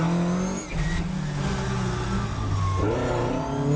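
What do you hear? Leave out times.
1976 Fiat 131 Abarth rally car's twin-cam four-cylinder engine on Kugelfischer mechanical fuel injection, heard from inside the cabin, revving hard and rising in pitch over and over, cut by quick gear changes on its dog-box gearbox.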